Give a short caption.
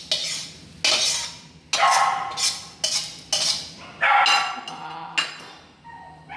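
Metal spatula scraping fried rice out of a stainless steel wok onto a plate.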